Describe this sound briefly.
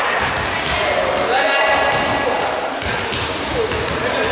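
Indoor basketball game: sneakers squeaking on a wooden court, the ball bouncing, and players' indistinct calls echoing in a large gym.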